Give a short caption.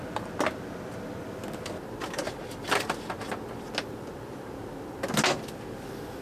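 Handling noises from unboxing a large toy: a string of separate clicks and knocks.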